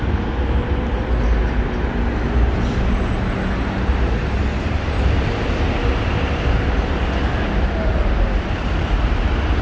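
Steady road traffic noise from cars on a multi-lane road below, a continuous hum with a strong low rumble.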